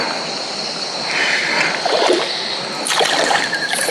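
Flowing creek water over a shallow bed while a light spinning reel is wound in slowly. About three seconds in, a run of short sharp splashes starts as a fish strikes at the lure near the surface.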